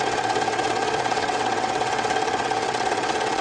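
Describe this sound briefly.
Film projector running steadily: an even, rapid mechanical clatter with a constant hum, unchanging throughout.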